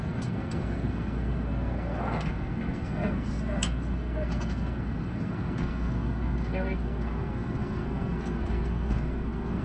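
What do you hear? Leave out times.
Toronto subway train (TTC H6 car) running through a tunnel, heard from inside the car.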